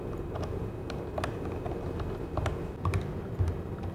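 Typing on the keyboard of an Ultratec text telephone: a run of light, irregularly spaced key clicks.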